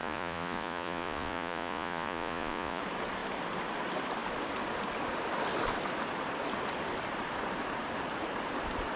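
Steady rush of the Salmon River's current flowing around the wading anglers, with one short sharp sound about five and a half seconds in.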